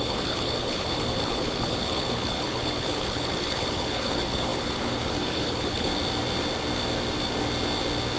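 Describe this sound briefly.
Steady hiss with a faint constant high whine and low hum from the trail camera's own recording.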